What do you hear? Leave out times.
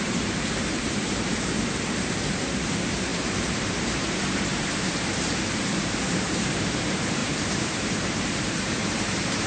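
Steady heavy rain falling, an even hiss with faint drop ticks and a low rumble underneath.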